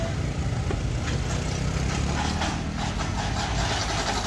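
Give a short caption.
Road traffic.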